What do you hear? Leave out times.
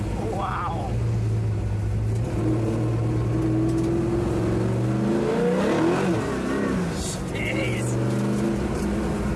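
Shafiroff-built 598 cubic inch fuel-injected big-block Chevy V8 with a radical cam, heard from inside the car on the move and held at around 2,500 rpm, as this cam needs.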